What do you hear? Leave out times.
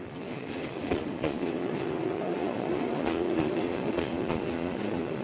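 JR West 115 series electric train of two coupled sets running past, its wheels clicking over the rail joints in a steady run of clacks over a continuous rumble and a faint steady hum.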